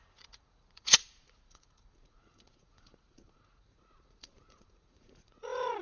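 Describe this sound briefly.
A gun fired straight up into the air.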